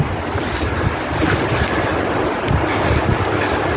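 Wind buffeting a handheld camera's microphone: an uneven low rumble with a few faint clicks.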